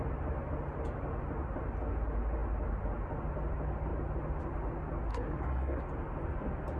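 Steady low rumble and hiss of background noise with a constant low hum and a few faint ticks.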